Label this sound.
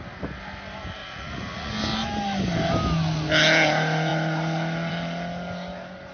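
rally car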